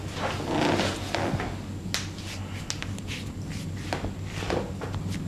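Hands rubbing and gripping skin and clothing during an arm and hand massage, a soft rustling friction broken by a few short, sharp clicks.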